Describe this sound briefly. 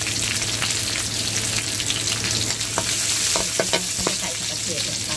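Water mimosa and garlic sizzling in an aluminium wok while a metal spatula stirs and scrapes against the pan, over a steady low hum.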